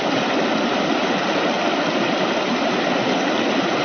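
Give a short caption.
Small rocky brook rushing and splashing over stones and a low cascade, a steady rush of water.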